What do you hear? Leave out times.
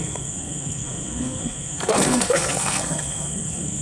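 Steady, high-pitched chorus of insects trilling in the riverside woods.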